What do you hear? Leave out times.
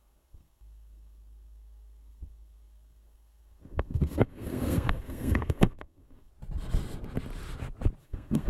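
Microphone handling noise: a low hum.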